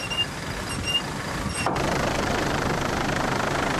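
Wind and sea noise rushing over the deck of a racing yacht. About two seconds in it changes to a steady, slightly pulsing engine noise, typical of a helicopter filming the yacht from above.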